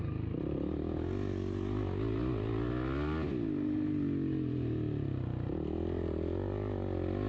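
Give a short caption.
Yamaha dirt bike engine run hard along a trail.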